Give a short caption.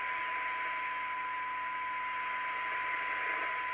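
A steady, unbroken test tone over hiss, heard from the speaker of a DNT Contact 40 CEPT CB radio that is receiving a signal generator's test signal during receiver alignment, as its IF coils are being tuned.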